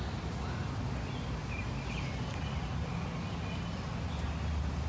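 Outdoor park ambience: a steady low rumble, swelling slightly near the end, with a few faint bird chirps about two seconds in.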